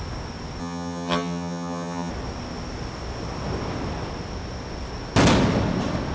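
Aerial firework shells exploding: a short sharp bang about a second in, then a much louder boom about five and a half seconds in that dies away over a second or so.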